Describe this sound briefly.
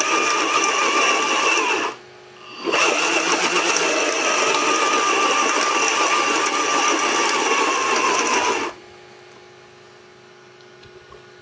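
The 12 V DC motor of a homemade blender, converted from a mains blender, running at speed to blend ginger in water.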